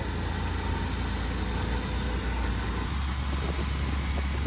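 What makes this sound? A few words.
vehicle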